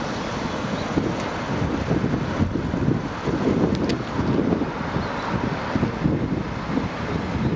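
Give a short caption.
Wind buffeting an old compact camera's built-in microphone in uneven gusts, over the low noise of city street traffic.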